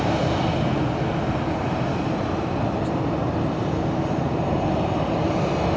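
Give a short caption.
The CFM56-7B jet engines of a Boeing 737-800 running loud and steady.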